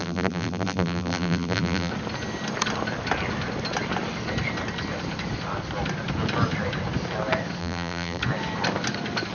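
Hooves of a horse walking on arena footing, an irregular series of soft footfalls, with indistinct voices of people in the background.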